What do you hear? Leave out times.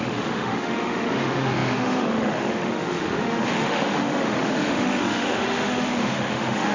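A pack of hobby stock cars racing on a dirt oval: several engines running hard together in a loud, continuous din that swells and fades as the cars pass.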